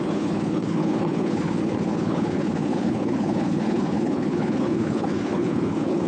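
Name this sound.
boat engine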